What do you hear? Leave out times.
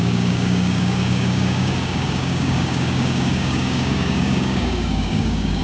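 Farm tractor's diesel engine running under load while rotary tilling a wet paddy field, its note wavering up and down.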